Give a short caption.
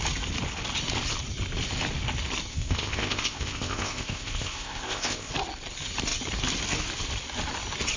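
Mountain bike ridden over a rough dirt trail: a constant low rumble with dense, irregular clattering and rattling of the bike over the ground.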